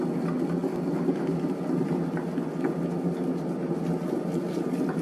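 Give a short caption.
Electric dough mixer running steadily, its kneading hook turning bread dough in a steel bowl, with a motor hum and scattered light knocks of the dough against the bowl. The dough is in its first kneading with water being worked in, still rough and not yet smooth.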